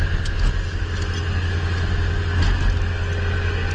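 Fishing boat's engine and deck machinery running with a steady low drone and a constant higher whine above it, with a few light clicks.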